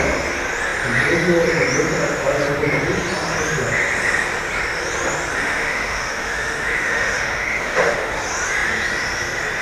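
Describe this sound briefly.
Electric 1/10 RC touring cars with 17.5-turn brushless motors racing, giving a high whine that rises in pitch again and again as the cars accelerate out of the corners, over the steady hum of tyres and hall noise.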